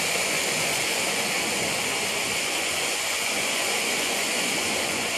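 Water pouring into a canal lock, a steady, unbroken rush.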